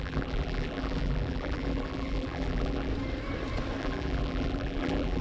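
Wind buffeting an action camera's microphone over the rumble of mountain bike tyres rolling fast down a dirt trail, with light rattles from the bike.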